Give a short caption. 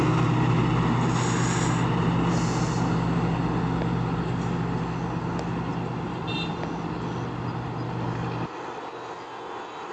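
A loaded six-wheel diesel goods truck approaches and passes close by, its engine running steadily.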